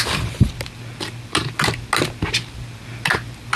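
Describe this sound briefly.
Purple glitter slime being poked and squeezed by fingers, giving about ten irregular sharp clicks and pops as air pockets burst.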